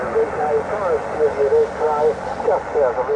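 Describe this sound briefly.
Single-sideband voice received on the 40-metre amateur band, coming from a Yaesu portable HF transceiver's small speaker: thin, narrow-band speech with no clear words.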